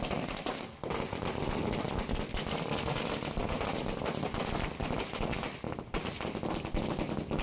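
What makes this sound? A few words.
firecracker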